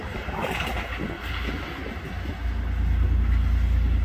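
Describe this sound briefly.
Compact track loader with a forestry mulcher head working brush and soil.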